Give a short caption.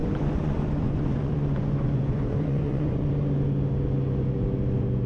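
Kawasaki Z900's inline-four engine heard from the rider's seat while cruising. Its note holds steady with a few small jumps in revs.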